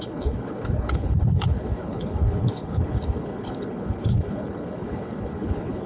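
Kitchen knife peeling an onion held in the hand: scattered small clicks and scrapes of the blade on the onion's skin, with a few dull low bumps.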